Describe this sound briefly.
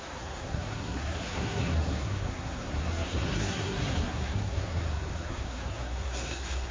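Honda VTEC car engine idling steadily with the air-conditioning running.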